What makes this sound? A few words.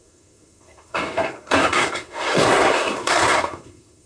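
pots and pans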